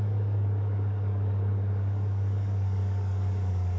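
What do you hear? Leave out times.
Big Bud tractor's diesel engine running under load, heard close from the hood beside the exhaust stacks while it pulls an air seeder.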